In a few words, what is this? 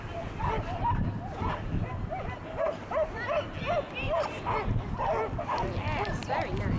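dog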